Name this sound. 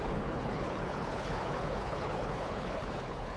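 ocean waves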